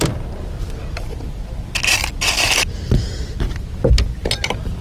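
Handling noise on a chest-mounted action camera: clothing rustles and scrapes against the camera, with a few sharp knocks about three and four seconds in, over a low wind rumble.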